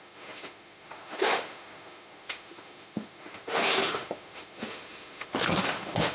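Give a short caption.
Rustling and handling noise from hands working on an engine wiring harness.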